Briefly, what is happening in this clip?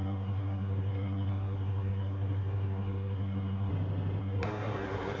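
Marine Corps amphibious assault vehicle (AAV) swimming on a river: the steady low drone of its diesel engine with water rushing along the hull.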